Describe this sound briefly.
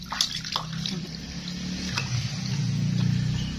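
Water sloshing and dripping in a plastic basin as a baby monkey sitting in it is washed by hand, with a few brief sharp splashes.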